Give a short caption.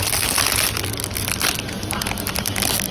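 Foil crisp bags (Lay's 3D's Bugles) crinkling as they are handled and dropped into a shopping basket, in two spells of crackling, with a steady low hum underneath.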